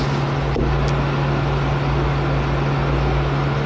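A steady low machine hum, with one faint click about three-quarters of a second in.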